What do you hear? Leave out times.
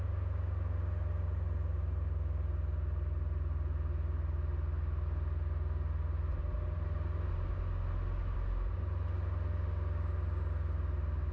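Stock exhaust of a 2021 Subaru WRX STI's turbocharged 2.5-litre flat-four, heard right at the quad tailpipes while driving: a steady deep rumble.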